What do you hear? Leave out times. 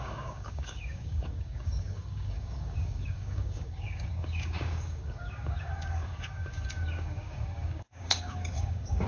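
Chickens clucking and small birds calling in short scattered calls over a low steady rumble.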